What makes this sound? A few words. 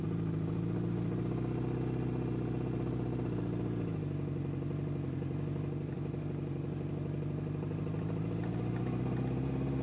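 motorcycle engine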